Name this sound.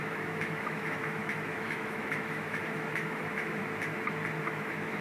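hex driver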